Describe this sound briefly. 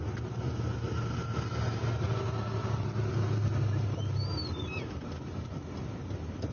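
Vehicle engine and road noise heard from inside the cab.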